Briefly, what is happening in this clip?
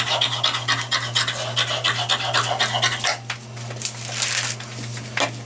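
Scissors cutting through fabric and paper pattern pieces.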